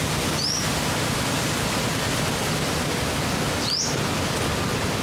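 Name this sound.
bird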